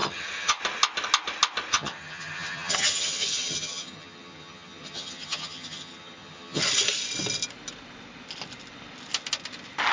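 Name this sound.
pouring water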